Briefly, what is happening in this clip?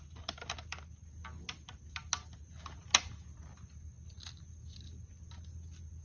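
Cardboard packaging being pulled and torn off a new children's bike frame: scattered rustles and crinkles with sharp snaps.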